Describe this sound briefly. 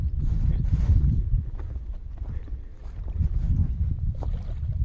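Wind buffeting the microphone: a gusty low rumble, with a few faint rustles over it.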